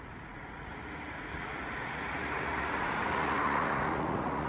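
Embraer E170's two turbofan engines running as the jet turns on the runway to line up for takeoff. The engine noise swells steadily and peaks about four seconds in.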